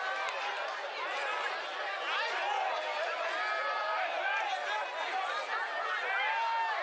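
Many voices shouting and calling over one another: rugby spectators and players reacting as play goes on.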